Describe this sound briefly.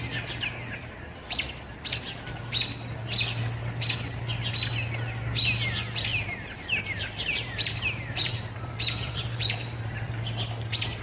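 Small birds chirping busily.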